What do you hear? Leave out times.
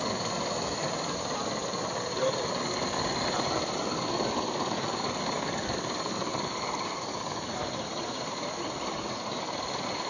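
Gauge 1 live-steam model locomotive running with a train of coaches: a steady rapid chuffing and hiss of steam.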